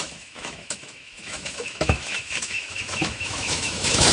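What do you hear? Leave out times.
Dry palm-leaf thatch rustling and crackling and bamboo poles knocking as storm-wrecked roofing is handled and pulled apart, in several loud bursts with scattered knocks in between. A bird calls faintly in the background.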